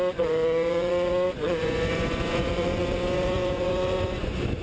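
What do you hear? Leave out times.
Honda CR125 125cc two-stroke single-cylinder engine of a shifter kart at full throttle, heard onboard. Its pitch climbs and drops sharply at each gear change.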